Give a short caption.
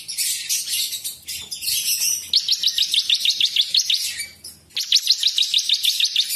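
Prinias (prenjak) singing.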